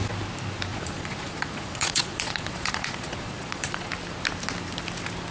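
Origami paper being folded and creased by hand: an irregular scatter of short, sharp paper crackles and rustles, starting about a second in, busiest around one and a half seconds in and again near the end.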